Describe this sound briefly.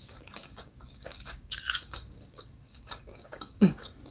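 Biting and chewing a crunchy fried chicken wing, close to the microphone: scattered crisp crunches.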